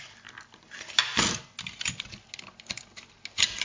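Plastic clicks and scrapes of a pull-out fuse carrier being worked out of a mains terminal block with fingers and a small screwdriver. The clicks come irregularly, the loudest about one and a half seconds in and a quick pair near the end.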